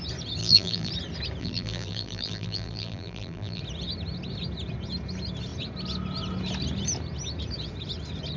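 A crowd of newly hatched Egyptian chicks peeping continuously: many short, high chirps overlapping, with one louder chirp about half a second in. A low steady hum runs underneath.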